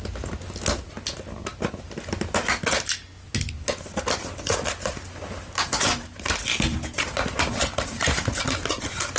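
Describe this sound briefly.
Close-miked handling of a camera and its packaging: irregular taps, clicks and knocks of hard plastic and cardboard, with short bursts of rustling and crinkling.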